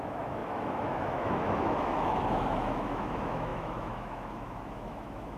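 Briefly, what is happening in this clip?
A road vehicle passing by.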